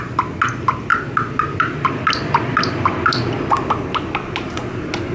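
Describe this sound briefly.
Male budgerigar chattering and clicking in quick short notes as it pecks at its reflection in a shiny surface, with a few brief chirps.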